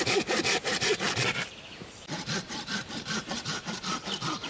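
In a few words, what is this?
saw and hatchet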